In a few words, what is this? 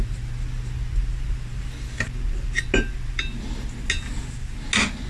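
metal parts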